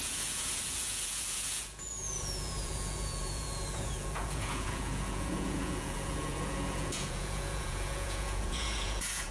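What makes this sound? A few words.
spray nozzle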